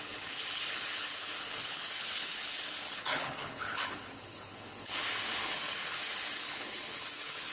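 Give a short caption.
YAG laser cutting machine cutting steel plate: a loud, steady hiss from the cutting head.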